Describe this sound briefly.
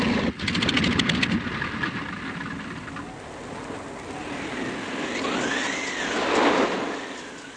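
Light aircraft's propeller engine running with a steady drone.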